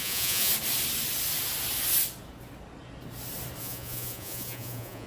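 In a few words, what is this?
sandpaper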